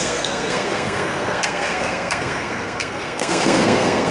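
Badminton rackets striking a shuttlecock: several sharp clicks at uneven spacing, the strongest near the end, over the steady noise of a sports hall.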